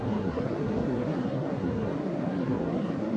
Soundscapes > Urban
St Nazaire-Industrial Bulk Port crane genereal
ambiance, boat, bulk, crane, dock, docks, engine, field-recording, harbour, industrial, industrie, port, Saint-Nazaire, ship, unload, work